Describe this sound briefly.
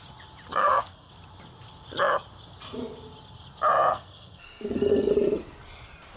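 Takin (Budorcas taxicolor) calling.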